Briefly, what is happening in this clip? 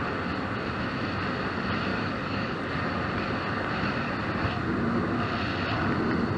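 Steady wind rush and tyre and road noise on an e-bike's camera while riding along.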